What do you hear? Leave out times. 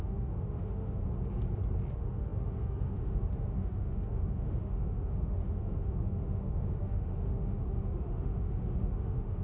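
Steady low rumble of road and engine noise from a car driving at highway speed, heard from inside the cabin.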